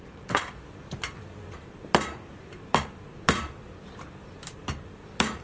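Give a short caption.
Knife chopping boiled lamb-head meat on a metal tray.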